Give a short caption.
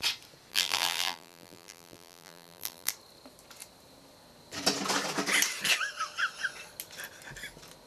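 Scattered sharp metal clicks and clinks of hand tools and brake parts as the hydraulic brake levers are taken off a mountain bike's handlebar.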